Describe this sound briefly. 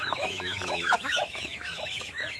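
A flock of Muscovy ducks feeding from a metal basin: many short clicks and knocks of bills pecking at the feed and the basin, over a dense chorus of high chirping.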